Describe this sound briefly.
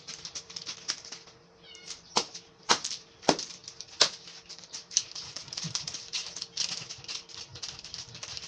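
Nunchaku swishing through the air and cracking against a tree trunk, about two dozen sharp strikes at irregular intervals.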